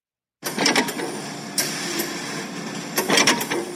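Mechanical clatter over a steady hiss, with irregular louder knocks, starting about half a second in.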